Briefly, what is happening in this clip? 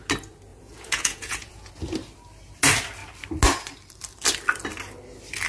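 Eggs being cracked, with knocks and clinks of ceramic bowls.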